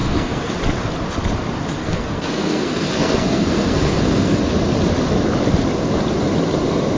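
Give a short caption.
Ocean surf breaking and washing up over the sand in a steady rush, with wind buffeting the microphone.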